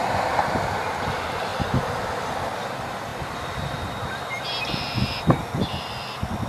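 Steady hum of distant road traffic that slowly fades, with two short high-pitched bird calls and a sharp knock a little past the middle.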